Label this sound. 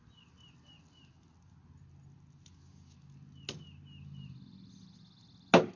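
crack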